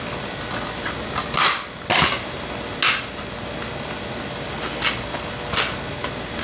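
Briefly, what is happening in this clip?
Sharp clicks and clunks from a TV/VCR combo's tape mechanism as a VHS tape loads and starts to play. There are about six.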